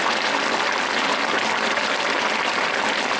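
Hilsa fish and taro curry simmering in a frying pan, a steady bubbling hiss as the thickened sauce cooks down at the end of cooking.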